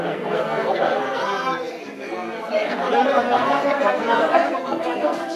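Chatter of many people talking at once around restaurant tables, overlapping conversation with no single voice standing out, in a large room.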